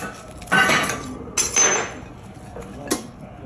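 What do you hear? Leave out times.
A knife sawing through a toasted grilled cheese sandwich, its blade scraping and clicking against a ceramic plate in short irregular strokes.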